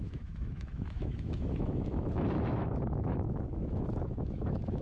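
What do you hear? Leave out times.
Wind buffeting an action camera's microphone during a fast mountain-bike descent: a loud, steady rumble that rises and falls a little with the gusts.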